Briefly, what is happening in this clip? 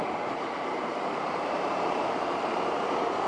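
Motorcycle running at road speed in traffic, its engine mixed with steady wind rush.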